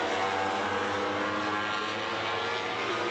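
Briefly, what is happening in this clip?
MotoGP racing motorcycles passing one after another at speed, several engine notes overlapping and rising and falling in pitch as they go by.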